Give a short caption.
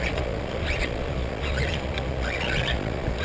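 Wind rumbling on the microphone.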